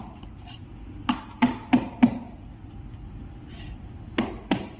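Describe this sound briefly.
A rubber mallet repeatedly striking a scooter tyre, hammering it down a tyre-mounting barrel onto the wheel hub. The sharp knocks come in quick runs of three or four, with short pauses between the runs.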